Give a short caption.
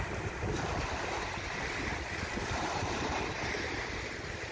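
Gusty wind rushing and buffeting the microphone, a steady noisy hiss with irregular low rumbles.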